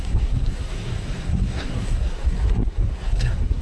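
Wind buffeting a camera microphone: a loud, uneven low rumble, with a faint steady hum under it that stops about halfway through.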